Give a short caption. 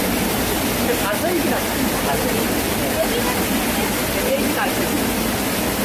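Shallow rocky stream running over stones: a steady rush of water throughout.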